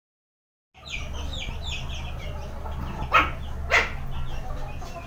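Shih Tzu puppies play-fighting, with two sharp yips about halfway through, over a steady run of quick, high chirps. The sound starts about a second in, after silence.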